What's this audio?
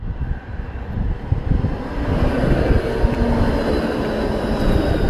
Sound effects > Vehicles
A Tram passes by
A tram passing by. The sound was recorded at Hervanta (Tampere, Finland). The sound was recorded using Google pixel 6a microphone. No extra gear was used and no editing was performed. The sound was recorded for further classification model development, with a goal to classify vehichles by sound.
Passing, Tram-stop